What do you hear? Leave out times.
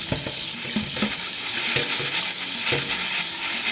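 Tap water running onto pinto beans in a plastic colander while a hand stirs them, the beans rattling and shifting under the stream, with a few louder knocks against the colander.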